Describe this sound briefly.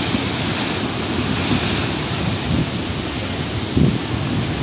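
Ocean surf breaking and foaming against rocks, a continuous rushing wash, with wind buffeting the microphone.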